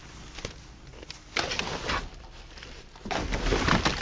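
Plastic trash bags rustling and crinkling as they are shifted around among cardboard boxes, in two bursts: one about one and a half seconds in, and a louder, longer one a little after three seconds in.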